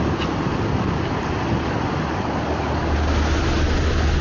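Steady low rumble and rushing of wind and lake water around a moving boat.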